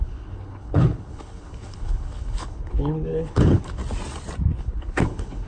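Handling noise of a stack of magazines and a plastic zip bag being moved and set down on a plastic table: three sharp knocks, the loudest just past halfway, over light rustling. A brief murmured voice comes just before the loudest knock.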